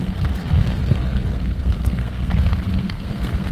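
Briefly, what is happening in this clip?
Steady rushing outdoor noise with a heavy, unsteady low rumble and a few faint ticks.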